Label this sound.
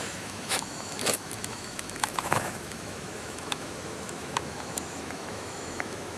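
insects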